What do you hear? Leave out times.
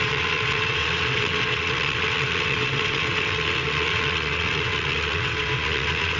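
Quarter midget race car's small engine running steadily at racing speed through the laps, heard close up from on board the car; its pitch wavers only slightly, with no big revs or drops.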